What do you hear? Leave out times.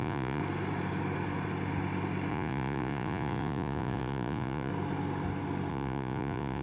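Massey Ferguson 1035 DI tractor's three-cylinder diesel engine running steadily as it works a flooded paddy field on cage wheels.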